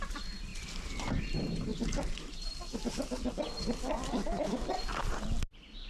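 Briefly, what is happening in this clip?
Chickens clucking, mixed with clicks and short high calls.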